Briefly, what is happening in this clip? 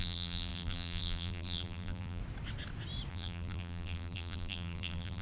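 Reedbed ambience.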